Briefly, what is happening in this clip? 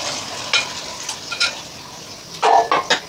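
Croquetas sizzling faintly in the oil of an electric deep fryer, with a few light clicks of metal tongs.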